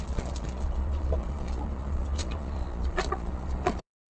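Hens clucking a few times, mostly near the end, while pecking feed from a split-bamboo trough, with a few sharp taps, over a steady low rumble.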